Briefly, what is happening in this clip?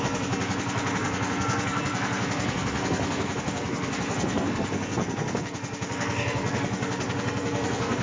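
Small fishing boat's engine running steadily, a constant even hum with no change in speed.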